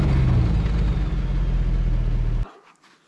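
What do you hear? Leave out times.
Chevrolet Silverado Z71 pickup's engine revving as it tries to drive out of deep snow onto MaxTrax recovery boards, with the wheels spinning and the truck not getting free.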